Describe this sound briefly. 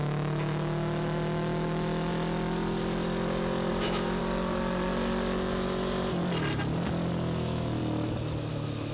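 Yamaha YZF-R3 motorcycle's parallel-twin engine, heard from the rider's seat while riding.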